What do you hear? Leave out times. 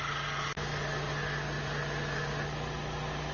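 Belt grinder running with a steel knife blank pressed against the belt: a loud, steady hiss over a constant motor hum.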